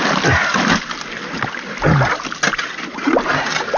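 A shovel working in an ice hole, scooping broken ice chunks and slush out of the water: irregular splashes and sloshing mixed with the scrape and knock of ice.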